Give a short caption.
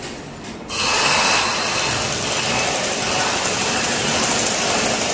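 Motor-driven black domestic sewing machine stitching trouser fabric.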